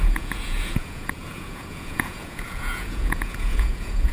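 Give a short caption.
Footsteps on the perforated steel roof walkways of covered hopper cars.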